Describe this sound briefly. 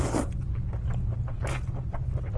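Close-miked eating of spicy noodles.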